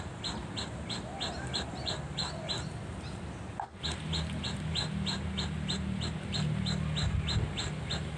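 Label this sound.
chirping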